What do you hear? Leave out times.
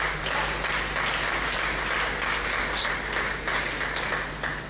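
Table tennis rally: the ball clicks off the bats and table in quick, irregular strikes.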